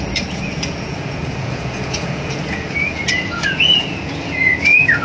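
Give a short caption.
Caged white-rumped shamas (murai batu) calling in about five short bursts of quick whistled chirps that slide up and down, with scattered sharp clicks and taps between them.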